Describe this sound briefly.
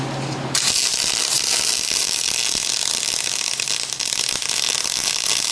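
Lincoln wire-feed welder's arc crackling steadily while welding a steel blade-ball yoke on a Cat D5C dozer.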